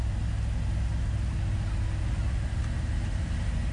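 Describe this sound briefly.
Steady low rumble of nearby cars and buses running in traffic.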